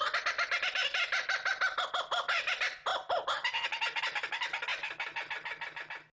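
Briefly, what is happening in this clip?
Laughing kookaburra giving its laughing call.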